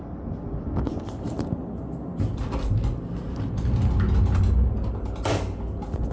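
Scattered light clicks and rubbing of a wooden wardrobe door being handled and opened, with a low rumble in the middle and one sharp, loud click a little past halfway.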